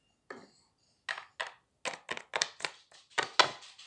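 A cat scratching itself, recovering from surgery: a run of sharp knocking scratches, about four a second, starting about a second in and stopping near the end.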